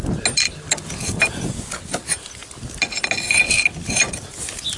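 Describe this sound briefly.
Metal clinks and scrapes of wrenches and steel parts being handled on a hydraulic steering cylinder's piston and rod, many separate sharp clicks, with gusts of wind rumbling on the microphone.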